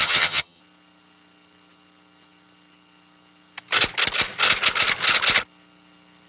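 Camera shutters firing rapidly in two bursts, one ending about half a second in and one lasting nearly two seconds starting about three and a half seconds in, with a faint steady hum between them.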